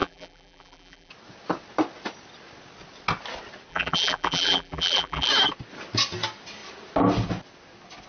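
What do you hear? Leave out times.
Plywood pulley parts being handled on a wooden workbench: three sharp knocks early, scattered small clicks.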